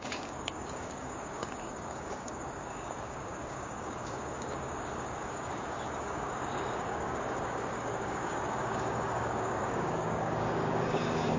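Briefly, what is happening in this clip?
Steady high-pitched chirring of insects, with the low drone of distant EMD diesel locomotives, a GP38-2 and a GP35, running as they approach.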